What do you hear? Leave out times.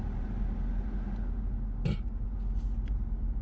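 Car road and engine noise heard from inside the cabin: a steady low rumble whose tyre hiss fades as the car slows to a stop at a traffic light, with a couple of sharp clicks while it waits.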